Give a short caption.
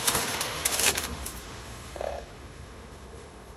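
Thick shell of clear ice cracking and crackling as it is pulled off a car's side mirror.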